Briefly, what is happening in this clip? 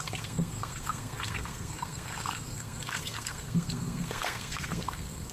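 Hands splashing and sloshing in shallow muddy water while fish are groped for and grabbed by hand, with many short, irregular splashes.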